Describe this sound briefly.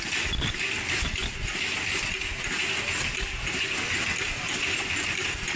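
Nobel NBL-4800F automatic 1+1 surgical mask making machine running: a steady, dense mechanical clatter of rapid clicks over a continuous hiss from the fabric-feed rollers, earloop welding and folding units.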